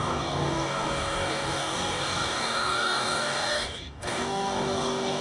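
Small electric motors of a remote-control model Cat excavator whining steadily as the upper body swings round and the boom moves. The whine stops briefly about four seconds in, then starts again at a different pitch.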